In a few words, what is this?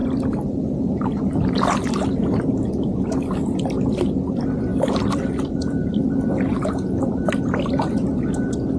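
kayak paddle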